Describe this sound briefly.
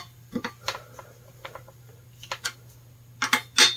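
Scattered small metal clicks and taps as a side-pull caliper brake is handled on a bike frame and its mounting bolt is turned with a hex key.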